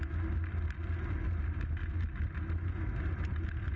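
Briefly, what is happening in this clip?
Steady loud rumble of wind and road vibration from a bicycle rolling over asphalt, picked up by a seat-post-mounted GoPro Hero 2, heaviest in a deep low drone.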